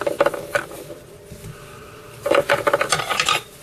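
Quick clicks and taps of small fly-tying tools being handled at the vise while the red thread head is finished off. They come in two short clusters, a brief one at the start and a denser run about two and a half seconds in.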